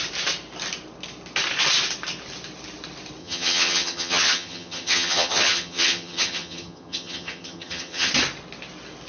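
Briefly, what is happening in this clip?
Knife and metal spatula scraping on parchment paper while cutting and lifting cookie dough, with paper crinkling.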